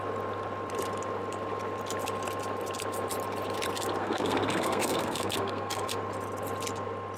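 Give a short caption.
Water boiling in a pan of instant noodles.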